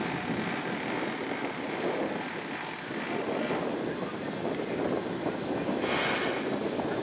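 Steady noise of street traffic, a dense continuous rumble with no single vehicle standing out.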